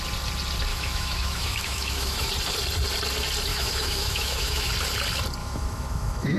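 Water running and splashing into a tub of water and Rydlyme descaling solution around an outboard's lower unit, cutting off suddenly about five and a half seconds in. A short vocal sound follows near the end.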